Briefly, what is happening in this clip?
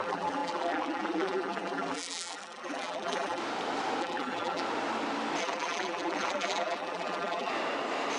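R46 subway train running past the platform.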